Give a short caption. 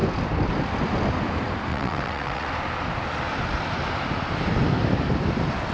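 Jet airliner engines running, a steady rushing rumble, with wind buffeting the microphone.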